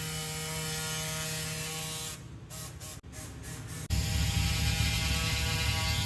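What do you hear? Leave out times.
Compressed air hissing through a tyre inflator into a large truck tyre, over a steady mechanical hum.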